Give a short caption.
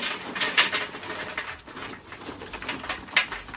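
Charcoal briquettes poured from a Kingsford bag into a metal chimney starter, clattering and clinking in irregular bursts as they land on the metal and on each other. A bird calls at the same time.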